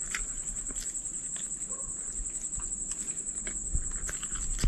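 Night insects, crickets, keeping up a steady high-pitched trill. Scattered small clicks and taps sound over it, with one sharper knock near the end.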